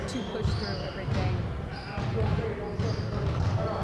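Basketballs being dribbled on a court in the background, irregular low thumps, with faint voices in the room.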